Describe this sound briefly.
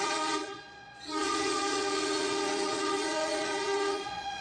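Train horn blowing as a fast train approaches.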